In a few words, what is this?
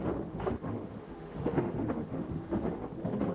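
boat wake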